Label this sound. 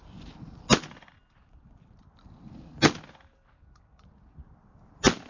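shotgun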